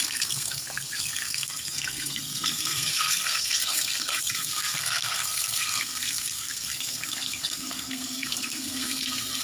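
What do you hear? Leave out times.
Water from a garden hose splashing steadily onto a rock and the exposed roots of a bonsai, with frequent sharper spatters as the jet is moved over the roots.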